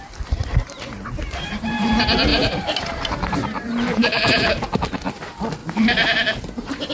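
Goats bleating: several separate wavering bleats from the herd, a second or two apart.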